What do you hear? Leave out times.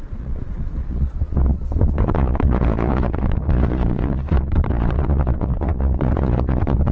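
Wind buffeting a phone's microphone from a moving car, over the low rumble of the car driving.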